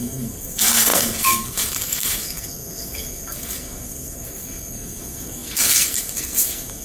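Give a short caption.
Steady high-pitched chirring of night insects, with scattered sharp knocks and scuffs on top.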